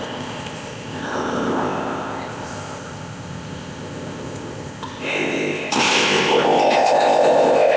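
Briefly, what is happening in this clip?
Badminton players talking and calling out to each other, with a few sharp cracks of rackets hitting the shuttlecock scattered through.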